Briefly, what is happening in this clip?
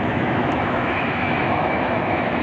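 Boeing 767-300ER's two Pratt & Whitney PW4056 turbofans spooling up to takeoff thrust for the takeoff roll.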